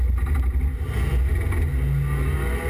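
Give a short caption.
Mazda MX-5 race car engine heard from inside the cockpit at racing speed, very loud, the revs rising and falling through the corners.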